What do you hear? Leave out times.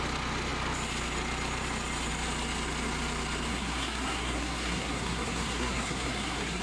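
Woodland Mills portable bandsaw sawmill running steadily under power, its freshly replaced band blade cutting a one-inch board from a log. The new blade is cutting straight, curing the wavy cuts of the old one.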